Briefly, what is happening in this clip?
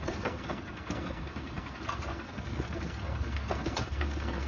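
Automated side-loader garbage truck's diesel engine running and revving to power the hydraulic arm as it grips a curbside cart, lifts it and dumps it into the hopper, with repeated clanks and knocks from the arm and cart.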